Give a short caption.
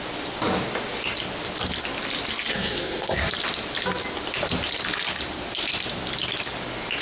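Wooden spatula stirring thick, creamy shell-pasta mac and cheese in a ceramic baking dish: soft wet squelching and sticky smacking, with a handful of sharp clicks where the spatula knocks the dish.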